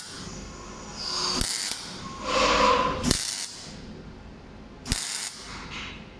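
MIG welding arc crackling in short bursts as tack welds are laid on steel square tubing: about five separate welds of a second or less, the longest and loudest a little before the middle, several ending in a sharp click.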